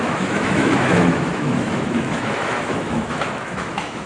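A congregation getting to its feet in church: a steady wash of rustling, shuffling and movement noise, without speech.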